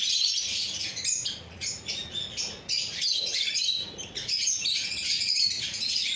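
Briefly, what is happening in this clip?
Caged lovebirds chattering: a dense, continuous stream of high-pitched chirps.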